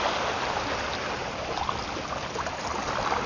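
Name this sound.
sea waves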